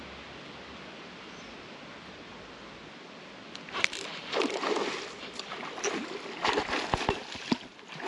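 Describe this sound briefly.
Steady outdoor wind-and-water ambience.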